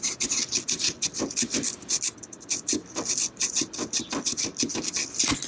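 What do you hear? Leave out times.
Sandpaper rubbed by hand in quick short back-and-forth strokes over the steel of a straight razor blade, scraping away grunge and rust. It goes in two runs of strokes.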